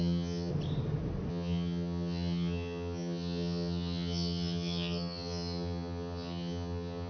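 Black-throated canary (Somereni) chick calling in a quick, uneven series of short, high chirps, busiest about four to five seconds in, over a steady low hum.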